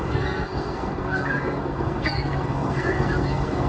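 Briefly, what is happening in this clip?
Gulls calling.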